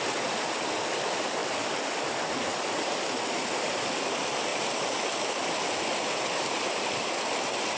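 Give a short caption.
Shallow mountain stream of snowmelt flowing steadily over rocks between banks of snow and ice.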